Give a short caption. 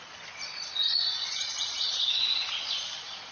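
Forest birds calling with varied chirps and whistles, over a steady high insect-like hiss and a faint low hum.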